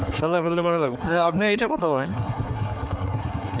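Single-cylinder motorcycle engine idling at standstill with a steady low pulse, under a man's voice speaking for about two seconds. From about halfway in, only the idle is heard.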